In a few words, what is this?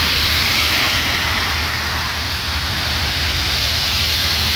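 car tyres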